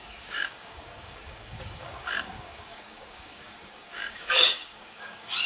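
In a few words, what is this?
animal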